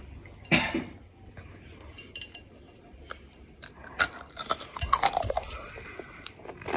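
A child biting into and chewing hot chips doused in Tapatío and Valentina hot sauce, with scattered crisp crunches that grow denser about halfway through.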